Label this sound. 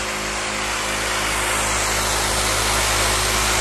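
pressure sprayer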